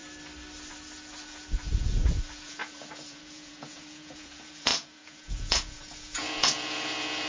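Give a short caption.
Wood being sanded: a steady, scratchy rubbing. After a break it gives way to a low steady hum.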